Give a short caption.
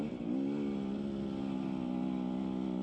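Quad bike engine heard on board while riding, the throttle opening and closing again and again with short drops in between.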